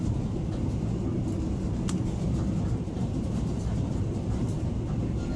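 Passenger train running at speed, heard from inside the carriage: a steady low rumble of wheels on rail, with a single sharp click about one and a half seconds in.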